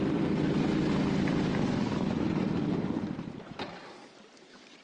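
The amphibious mini jeep's small engine running steadily, then dying away about three seconds in and stopping a second later. It has stalled on the water, which the owner puts down to the plug lead: its spark plug cap has got wet.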